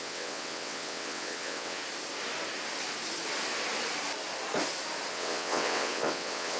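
Steady background hiss, then from about four and a half seconds in five sharp knocks, roughly half a second apart, of a knife striking a wooden cutting board while a large yellowtail is cut up for sashimi.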